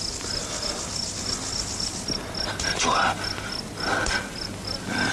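Field crickets chirping steadily, a high, even pulse of about three to four chirps a second.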